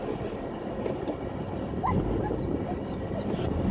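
Nissan Hardbody pickup heard from inside the cab, its engine running low with steady tyre and body noise as it moves slowly over soft sand, and a brief high chirp about halfway through.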